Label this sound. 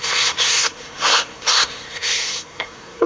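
paper towel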